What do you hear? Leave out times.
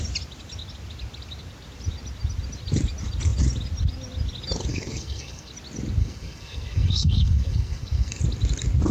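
European goldfinches twittering in quick, thin, high chirps that come and go.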